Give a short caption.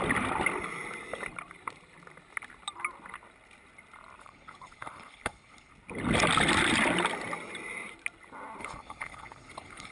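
Scuba regulator exhaust underwater.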